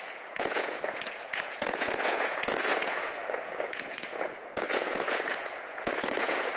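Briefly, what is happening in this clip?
Fireworks display: shells bursting one after another, each sharp bang trailing off in a long echo.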